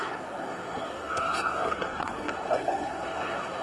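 A cricket bat striking the ball: one sharp crack about two seconds in, over faint stadium background.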